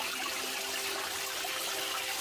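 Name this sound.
trickling water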